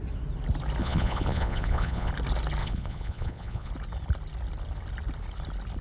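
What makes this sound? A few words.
running water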